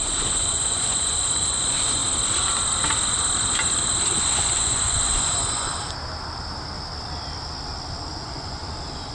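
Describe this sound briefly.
Late-summer insect chorus: steady, high-pitched trilling in several continuous tones, one of them pulsing rapidly.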